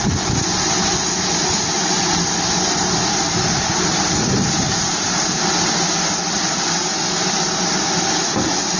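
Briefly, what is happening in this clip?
GWR 5600 class 0-6-2 tank engine No. 5643 standing in steam, giving off a steady hiss of escaping steam.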